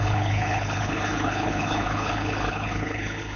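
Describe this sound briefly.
A motor running steadily, a low hum with a constant hiss over it.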